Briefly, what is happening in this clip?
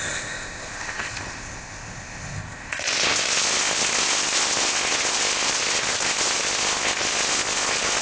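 Blue Star ground fountain, a youth (category F1) firework.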